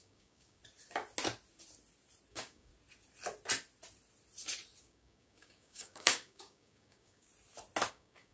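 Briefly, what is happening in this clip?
Oracle cards being shuffled and dealt onto a spread: a string of sharp, irregular card snaps and flicks.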